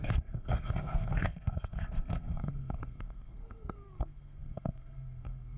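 Handling knocks, clicks and rustles from a camera being moved about close to the microphone, over the low steady hum of an Audi R8's engine running at low revs.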